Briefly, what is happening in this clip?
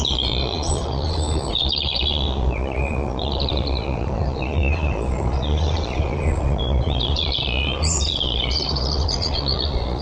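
Dawn chorus: several songbirds singing at once in overlapping phrases, faint, over a low steady background rumble.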